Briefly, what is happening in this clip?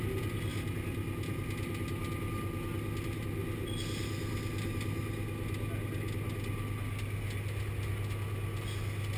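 Antonov An-2's nine-cylinder radial engine running steadily, heard from inside the aircraft's cabin.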